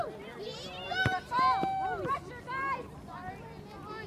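Sideline spectators shouting drawn-out calls of encouragement at a soccer game, with one sharp knock about a second in.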